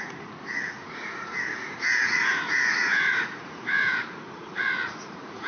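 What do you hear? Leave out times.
Crows cawing over and over, short harsh calls, sometimes singly and sometimes several in quick succession, over a steady low wash of surf.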